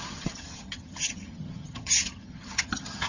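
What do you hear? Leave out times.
Short spurts of aerosol contact cleaner sprayed into the faders of a drum machine's circuit board, about five hisses in all.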